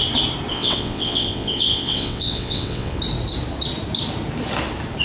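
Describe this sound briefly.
Ducklings peeping.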